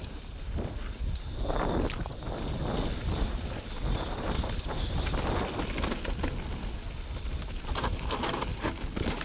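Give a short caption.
Mountain bike descending a dirt trail, its tyres rumbling and the bike rattling and knocking over bumps, under heavy wind buffeting on the camera microphone.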